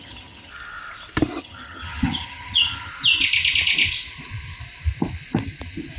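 A wooden spoon stirs and scrapes sliced mushrooms around a metal frying pan, with sharp knocks against the pan in the last couple of seconds. A bird chirps a quick trill about halfway through.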